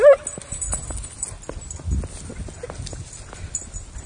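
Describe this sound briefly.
Dogs barking in play.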